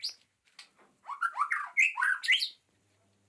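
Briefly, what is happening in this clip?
White-rumped shama (murai batu) singing.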